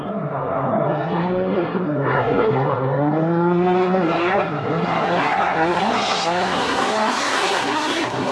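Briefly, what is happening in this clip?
Two drift cars in a tandem run, their engines revving up and down through the slides over a constant screech of spinning tyres.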